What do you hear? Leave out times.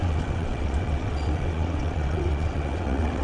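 Steady low mechanical drone with a faint, thin high whine over it, unchanging throughout.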